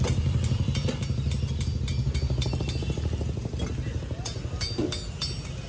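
An engine idling close by with a steady low throb that eases off about halfway through, under repeated short clinks of a metal spoon against steel pots and containers.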